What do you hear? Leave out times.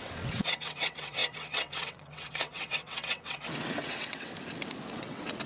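A hand tool working wood.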